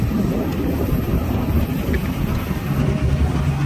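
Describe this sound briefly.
Diesel engines of heavy construction machinery running.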